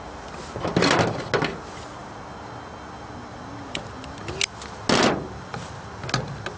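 Handling noises of wiring work: stranded wires being twisted together and a hand tool being picked up and used, heard as a few short scraping rustles and clicks, the loudest about four and a half seconds in.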